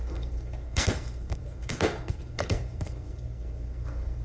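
Trading cards being gathered and sorted by hand, with a series of sharp taps and clacks as they are set down and squared up on a table, mostly in the first three seconds.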